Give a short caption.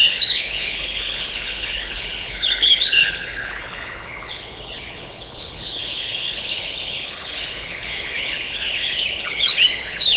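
Hot oil sizzling and crackling as sliced onions fry with browned meat in an aluminium cauldron.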